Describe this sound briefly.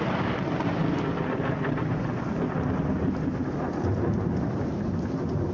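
Heavy rain falling steadily.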